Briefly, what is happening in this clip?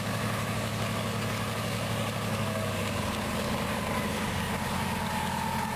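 B-24 Liberator's Pratt & Whitney R-1830 Twin Wasp radial engine running steadily on a test stand, propeller turning.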